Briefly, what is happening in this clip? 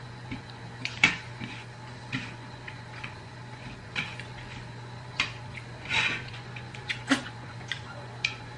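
Eating sounds of a person eating a bony fish with her fingers: scattered, irregular soft clicks and smacks of chewing and lips.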